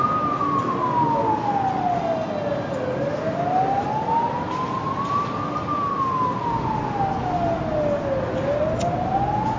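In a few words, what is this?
siren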